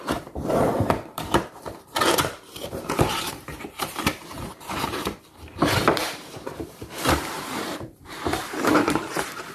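Cardboard window box being handled and its inner display tray slid out: irregular rustling, rubbing and scraping of cardboard and plastic packaging.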